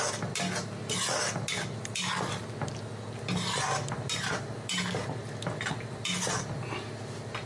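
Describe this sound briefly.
A metal ladle stirring ground coconut paste into a simmering tamarind curry in a metal kadai, knocking and scraping against the pan many times over a steady low hum.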